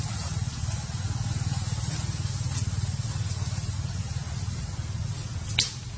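A steady low rumble, with two sharp clicks close together near the end.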